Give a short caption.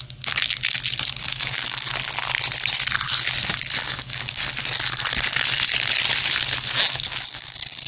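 Plastic shrink wrap being torn and peeled off a DVD case, a long run of crinkling and crackling.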